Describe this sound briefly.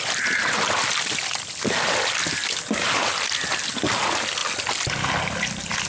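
Hands mixing squid rings with masala paste and crystal salt in a large aluminium basin: wet squelching and slapping.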